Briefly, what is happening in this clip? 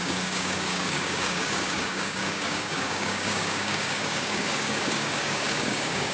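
Boat motor running under a loud, steady rush of wind on the microphone and water.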